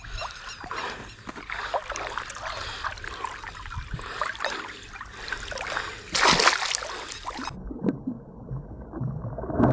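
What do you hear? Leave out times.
Hooked snakehead (murrel) thrashing and splashing in shallow, weedy water against the line.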